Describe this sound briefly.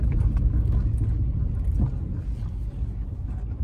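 Pickup truck's cab noise while driving on a dirt track: a steady low engine and road rumble.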